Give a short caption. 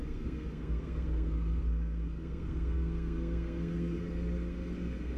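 Mini Cooper S engine with an aftermarket Works exhaust, heard from inside the cabin, pulling hard at steady high revs.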